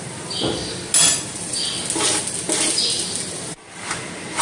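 A steel spoon clinking against steel dishes: one sharp clink about a second in, then softer knocks and taps.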